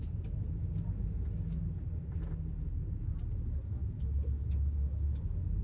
This is the recording I made while traveling in a bus in 500t. 500t is one of the longest bus routs in İstanbul.